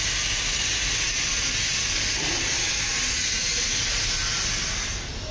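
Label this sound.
hiss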